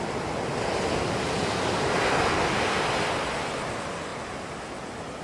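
Ocean surf: waves breaking and washing in a steady rush that swells to its loudest about two and a half seconds in.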